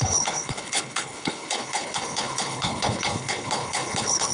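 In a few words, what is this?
tapping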